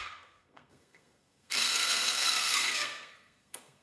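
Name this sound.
cordless screwdriver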